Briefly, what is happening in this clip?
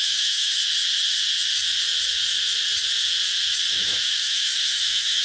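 A chorus of many cicadas singing together: a very loud, steady, high-pitched buzz.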